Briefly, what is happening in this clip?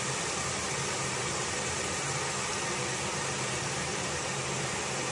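Steady fan hum with an even hiss, like a kitchen appliance's cooling or extractor fan running, holding at one level throughout.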